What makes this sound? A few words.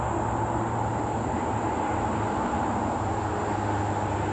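car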